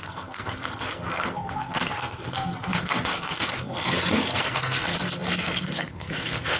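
Scissors cutting open a plastic courier mailer: irregular snips and clicks, with the plastic crinkling and rustling as it is pulled and handled.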